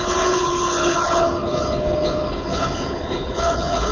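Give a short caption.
Steel wheels of slow-rolling railroad tank cars squealing against the rails, several high tones that come and go and shift slightly in pitch over the low rumble of the cars rolling past.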